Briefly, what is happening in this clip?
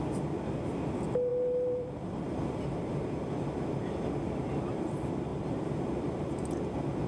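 Steady rumble of cabin noise inside a Boeing 737-800.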